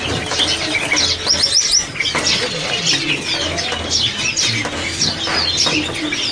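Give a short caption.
Many caged songbirds chirping and whistling at once, a dense chorus of overlapping short calls.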